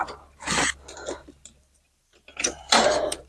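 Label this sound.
battery fittings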